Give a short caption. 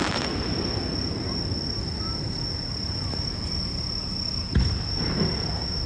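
Fireworks display.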